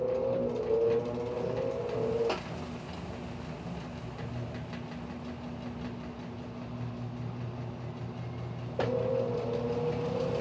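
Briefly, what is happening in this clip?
Brastemp BWT12 12 kg top-loading washing machine on its spin cycle, the laundry basket spinning with a steady hum.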